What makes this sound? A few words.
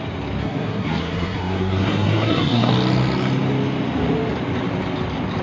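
tractor engine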